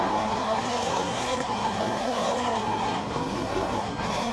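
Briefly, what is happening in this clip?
Renault Clio R3 Maxi rally car's 2.0-litre four-cylinder engine driven hard on a tarmac stage, its revs climbing and dropping again and again through gear changes and corners, over a constant rush of wind and road noise.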